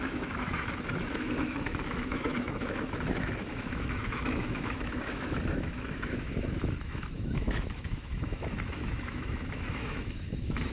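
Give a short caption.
Mountain bike descending a loose dirt and rock trail: wind buffeting the microphone, tyres rolling over loose ground, and the bike rattling with many short knocks over the bumps.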